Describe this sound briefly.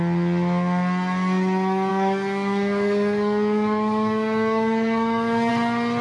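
Stock Honda K20A2 four-cylinder, breathing through a 55 mm intake restrictor, at wide-open throttle on a chassis dyno, its revs climbing smoothly and steadily through a single pull without a break.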